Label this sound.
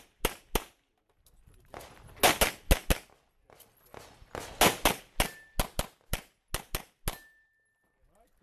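pistol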